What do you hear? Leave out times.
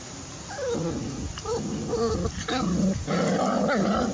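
Puppies whimpering and growling while being held and handled.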